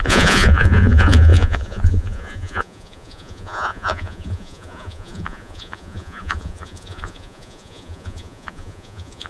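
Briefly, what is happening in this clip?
Speargun fired underwater.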